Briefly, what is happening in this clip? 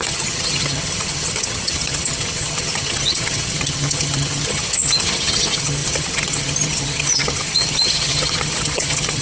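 Rain pattering steadily, with scattered louder drip clicks and short high bird chirps now and then.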